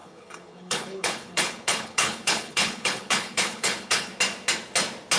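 Chipping hammer striking a fresh weld seam on aluminium plates, chipping the flux slag off. It starts with a few light taps, then from about half a second in gives a rapid, even run of sharp metal-on-metal blows, about three and a half a second.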